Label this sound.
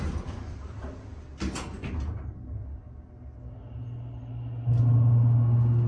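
hydraulic elevator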